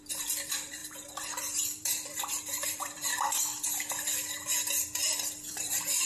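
A spoon stirring coconut milk with sugar and cornflour in a pan, scraping and clinking irregularly against the pan's sides and bottom as the cornflour is mixed in before cooking.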